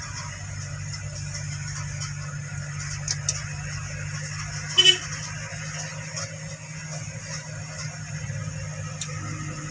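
Manual-transmission vehicle's engine running steadily in third gear under light throttle, heard from inside the cab as a constant low hum. A short horn toot sounds about four and a half seconds in.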